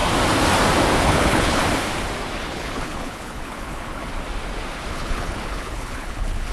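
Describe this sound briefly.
Ocean surf on a sandy beach: small waves breaking and washing ashore.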